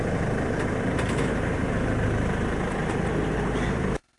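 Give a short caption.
Small fishing boat's engine running steadily under wind and water noise.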